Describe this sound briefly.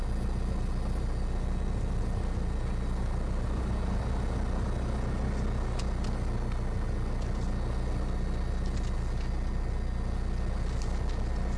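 Single-engine light aircraft's piston engine and propeller running at low taxi power, heard from inside the cockpit.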